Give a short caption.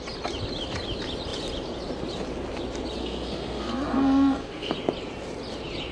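Farmyard ambience: many small birds chirping throughout.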